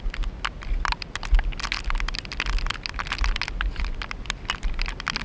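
Running footsteps on a wet, rocky mountain trail: irregular crunches and scrapes of shoes on stone and grit, several a second, over a low rumble.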